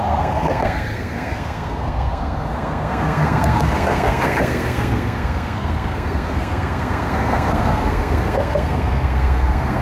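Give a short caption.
Busy multi-lane road traffic passing close by: cars going past in waves of tyre noise and engine hum.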